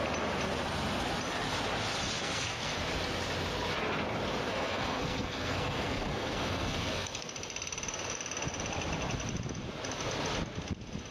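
Volvo excavator with a hydraulic concrete pulverizer attachment working: loud, continuous machine noise. About six and a half seconds in, a high-pitched steady squeal comes in.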